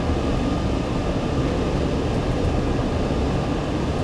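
Steady cabin noise of a moving vehicle: road and engine rumble heard from inside.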